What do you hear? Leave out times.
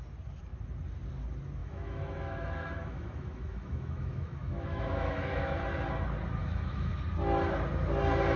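Florida East Coast Railway freight locomotive approaching and entering a grade crossing, sounding its air horn in a series of long blasts that grow louder as it nears. Under the horn, the locomotive's engine and wheels make a rumble that builds steadily.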